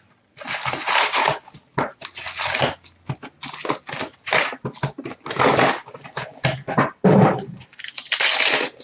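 Hockey card packaging being torn and crinkled by hand: the wrapper and packs of a 2016-17 Upper Deck SP Authentic box ripped open, in a string of short, irregular tearing and rustling noises with brief pauses between.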